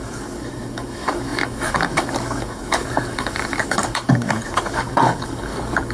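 Hands handling a Rug Doctor carpet cleaner's pump, wiring and plastic fittings: a run of small clicks and rattles from about a second in, with one sharp, louder click about four and a half seconds in.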